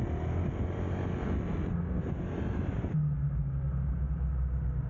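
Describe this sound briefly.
Motor scooter's small engine running steadily while riding, with wind rushing over the microphone in stretches.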